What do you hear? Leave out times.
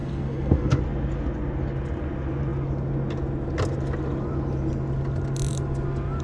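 A steady low engine hum runs throughout, with a few light knocks.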